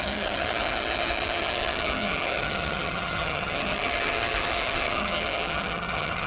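Electric smokehouse's blower running with a steady whir, under a constant hum and a higher tone that drifts slightly in pitch.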